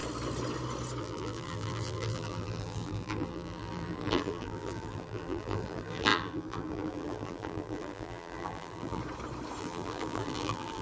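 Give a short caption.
Kobelco Acera excavator's diesel engine running steadily under load, with a pitched whine that comes and goes as the arm and bucket work. A few sharp clanks of the steel bucket striking broken stone stand out.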